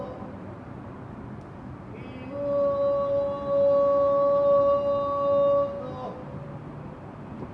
Boza is a drink of fermented wheat, its origins date back to quite long ago. by now not much more than an ottoman atavism, it is rare to hear somebody like this man passing thorugh the streets, vending a home made version from a big metal vessel and serving portions to people at their windows.